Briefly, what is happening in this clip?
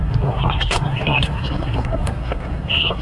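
Ducklings peeping in short high bursts as they feed, with scattered sharp clicks and taps from pecking, over a steady low hum.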